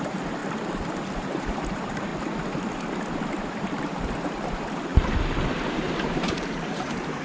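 Shallow stream flowing fast over rocks: a steady rush of water, with a single short knock about two-thirds of the way through, where the sound changes.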